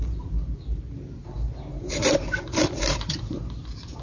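Knife sawing through a giant orchid (Grammatophyllum speciosum) pseudobulb, a few short faint rasping strokes about two to three seconds in.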